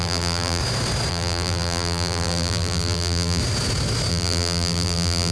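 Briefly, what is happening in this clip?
Steady wind rush and a droning propeller engine heard from inside a glider's cockpit while it is towed up, with a thin high whistle held over it.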